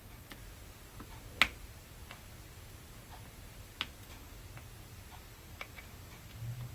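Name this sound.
drill pen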